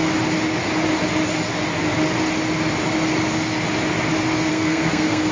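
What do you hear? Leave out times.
Round silage baler-wrapper machine running steadily, a continuous mechanical hum with one constant tone.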